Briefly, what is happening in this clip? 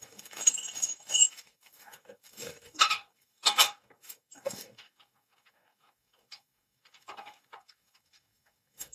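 Steel bolts and suspension brackets clinking and knocking as a bolt is worked through a front-suspension mounting bracket.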